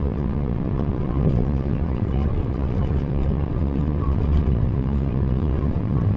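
Steady low rumble of a moving vehicle heard from inside the cabin: road and engine noise.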